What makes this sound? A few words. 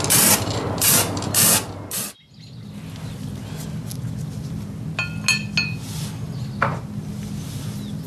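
spray can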